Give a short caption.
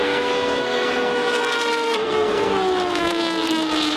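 Unmuffled BMW M1 Procar race cars' straight-six engines running hard on track, the pitch climbing through the gears and dropping sharply on lifts and downshifts as the cars go past.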